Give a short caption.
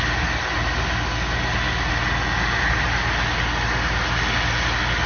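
Steady drone of diesel harvest machinery at work: a combine harvester running while it unloads grain by auger into a grain cart, together with the tractor pulling the cart. A constant high whine sits above the engine sound.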